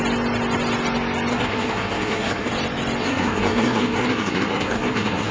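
Off-road vehicle engine running at a steady pitch as it drives through a shallow river, with water rushing and splashing around it.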